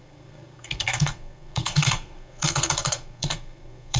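Computer keyboard typing in four quick runs of keystrokes, starting about a second in, as a short phrase is typed word by word.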